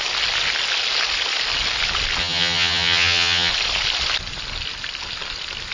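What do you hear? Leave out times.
Pork ribs deep-frying in a wok of hot oil.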